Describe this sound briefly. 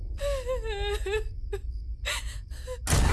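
A frightened woman gasping and whimpering over a steady low rumbling film-score drone.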